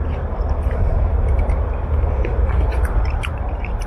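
A man biting into a fresh, juicy lychee and chewing it, with scattered small wet clicks of the mouth over a low steady rumble.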